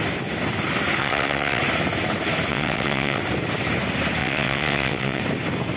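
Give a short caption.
Sikorsky UH-60L Black Hawk helicopter running close by, its four-blade main rotor and twin General Electric T700 turboshaft engines giving a loud, steady rotor thrum and turbine noise.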